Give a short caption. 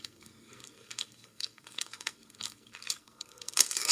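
Close-miked chewing and wet mouth clicks from eating a seafood boil.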